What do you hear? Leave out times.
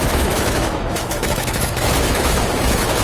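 A sustained barrage of rapid gunfire from several guns, the shots packed so closely that they run together without a pause.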